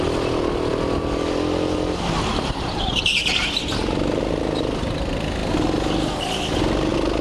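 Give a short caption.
Honda four-stroke engine of a rental go-kart running under throttle, its pitch rising and falling repeatedly as it speeds up and slows for corners.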